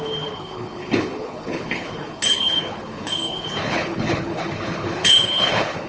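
Toy pram being pushed along, giving short high-pitched chirps, four of them at irregular intervals, with a few light knocks in between.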